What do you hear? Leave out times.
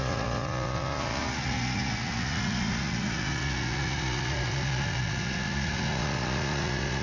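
Ducati 959 Panigale Corse's Superquadro L-twin on its stock exhaust.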